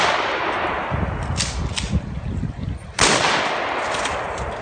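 Two loud gunshots, one just as the sound begins and one a little over three seconds in. Each is followed by a long echo rolling off for a couple of seconds, with two faint clicks between them.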